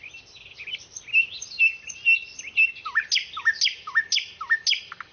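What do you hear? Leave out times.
A songbird singing.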